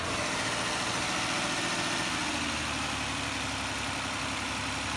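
1999 Infiniti I30's V6 engine running steadily while Seafoam intake cleaner is sprayed into its intake through a vacuum line.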